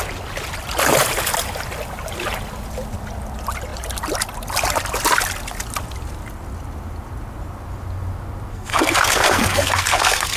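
Water splashing in the shallows as a hooked coho salmon is grabbed by hand, in scattered splashes with a louder, busier run of splashing near the end. A low steady rumble lies underneath.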